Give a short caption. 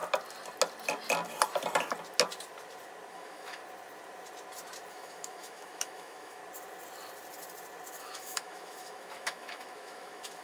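Kitchen utensil clatter: a spatula knocking and scraping in a frying pan.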